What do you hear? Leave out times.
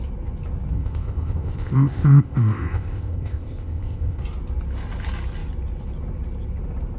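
Low, steady rumble of a shuttle bus's idling engine heard inside the cab.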